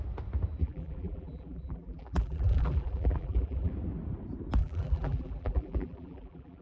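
Aerial fireworks shells bursting: three bangs about two and a half seconds apart, each followed by a long rumble and a trail of crackling that fades away.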